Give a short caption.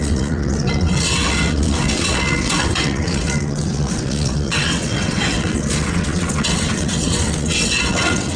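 Steel slotted spatula scraping and clicking against an iron appam pan as it loosens and lifts a cooked appam, in several short strokes over a faint steady sizzle.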